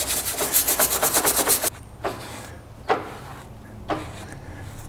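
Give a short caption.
Hand socket ratchet clicking on tractor wheel nuts.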